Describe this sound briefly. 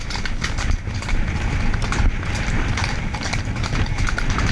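Hoofbeats of a palomino mare ridden at speed along a dirt track, heard from the rider's helmet.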